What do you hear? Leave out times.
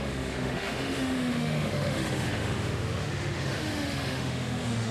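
Racing motorcycles passing one after another at high revs on a circuit, each engine note dropping in pitch as it goes by, with several bikes often heard at once.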